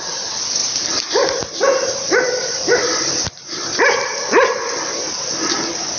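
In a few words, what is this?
dog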